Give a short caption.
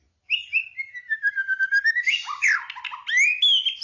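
White-rumped shama singing.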